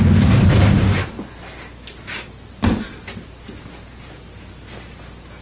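Rustling and bumping for about a second as a person moves on carpet and shifts a leather ottoman, then one sharp knock about two and a half seconds in.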